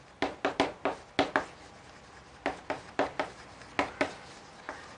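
Chalk writing on a chalkboard: faint short taps and scrapes of the chalk, coming in quick clusters of strokes with brief pauses between words.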